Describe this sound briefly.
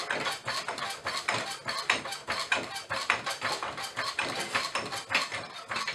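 A 4-ton hydraulic floor jack being pumped by its long handle, a steady run of sharp metal clicks and clinks with each stroke, as it lifts the front of a zero-turn mower.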